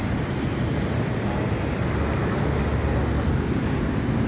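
Steady low rumble of city traffic, with no single sound standing out.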